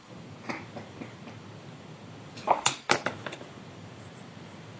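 A few faint, sharp clicks and taps over quiet room tone, the loudest three close together about three seconds in.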